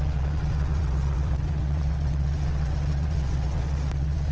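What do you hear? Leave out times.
Volkswagen engine idling steadily, a low even drone; the engine has an air leak that was traced to bad seals at the intake.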